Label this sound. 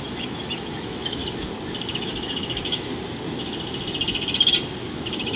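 animal call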